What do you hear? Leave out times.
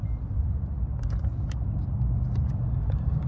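Scattered light metal clicks and taps of a folding hex key set working the small screws of an under-seat light, over a steady low hum.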